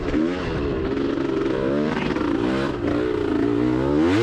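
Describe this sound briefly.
Dirt bike engine revving up and down under load on a steep climb.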